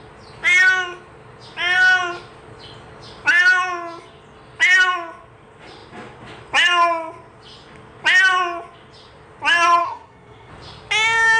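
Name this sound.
cat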